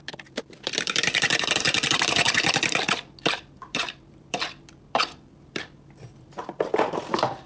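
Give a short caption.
Eggs cracked into a mixing bowl with sharp taps.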